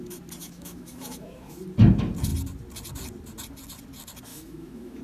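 Handwriting: a run of short, scratchy pen strokes as words are written out. A single loud thump about two seconds in.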